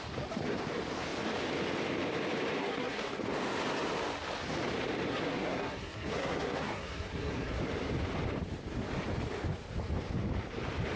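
Snowboard riding over slushy snow, a continuous rushing scrape that swells and dips several times, with wind buffeting the microphone.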